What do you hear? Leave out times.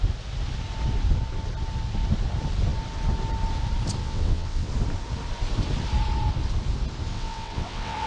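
Wind buffeting the microphone of a camera mounted on an F18 catamaran sailing fast under spinnaker. A thin, steady high whistling tone comes and goes throughout.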